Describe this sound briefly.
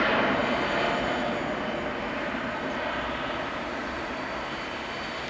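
Boeing 737-700's twin CFM56-7B turbofan engines at takeoff thrust as the jet lifts off and climbs past.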